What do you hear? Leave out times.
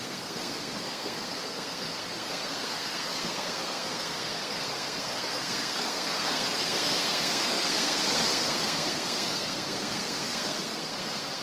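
Sea surf washing onto the shore.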